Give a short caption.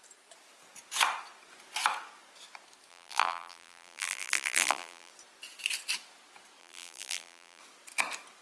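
Chopped pickling vegetables (cucumber, bell pepper and green chili pieces) dropped by hand into a glass jar, a long string of separate light knocks and clicks against glass and vegetables.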